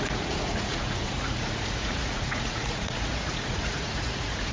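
Steady rain, an even hiss of falling drops, with a few faint ticks of drips and one sharp click about three seconds in.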